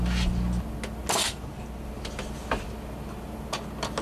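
Pneumatic finish nailer firing once, a sharp crack about a second in, driving a 1.5-inch finish nail into the wooden trim. A few faint ticks follow, and a steady low hum stops just before the shot.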